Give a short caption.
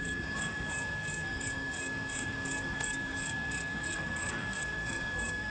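Night insects calling.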